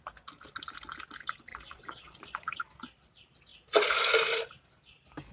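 Water poured from a plastic bottle into a small plastic cup: a trickle with scattered drips and short rising tones as the cup fills. About three and a half seconds in, a short splashing pour as the cup is tipped out into a plastic jar.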